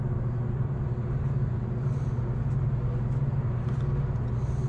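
Steady low machinery hum with a few faint light clicks over it.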